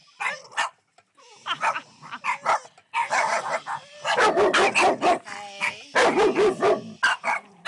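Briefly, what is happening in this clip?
Several dogs barking in rapid volleys.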